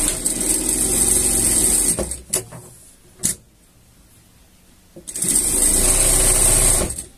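Industrial lockstitch sewing machine topstitching fabric in short runs: it runs for about two seconds, stops with a couple of light clicks in the pause, runs again for about two seconds, and starts up once more near the end.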